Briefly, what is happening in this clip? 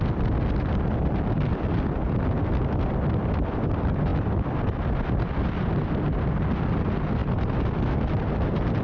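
Steady wind rush on the microphone of a motorcycle riding at speed, with the bike's running and road noise beneath it.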